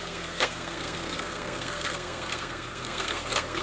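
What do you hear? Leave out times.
Kubota B2261 compact tractor's three-cylinder diesel running steadily while its front PTO flail mower shreds brush and branches, with frequent sharp cracks and snaps of wood splintering.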